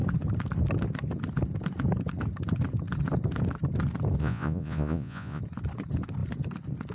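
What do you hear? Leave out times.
Horse's shod hooves clip-clopping steadily on an asphalt road, heard from the saddle.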